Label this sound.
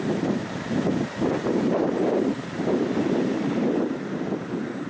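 wind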